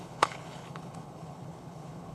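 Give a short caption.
Handling a hurricane lantern and a box of matches to light it.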